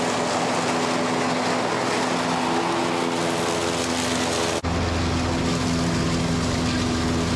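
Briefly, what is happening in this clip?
A bird calls in three short bursts of chirps over a faint low hum.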